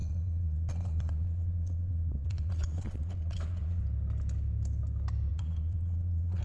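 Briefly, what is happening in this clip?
Scattered small metal clicks and clinks from handling the TerrAdaptor's legs, leg clamps and pins during assembly, over a steady low hum.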